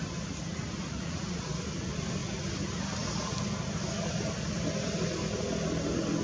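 Steady low rumbling background noise, with a short high-pitched call right at the start and a brief chirp near the end.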